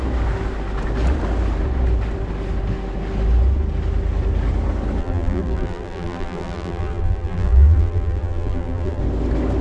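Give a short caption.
Vehicle driving along a muddy dirt trail: engine and tyre rumble under a steady hum, with wind buffeting the microphone in uneven low gusts.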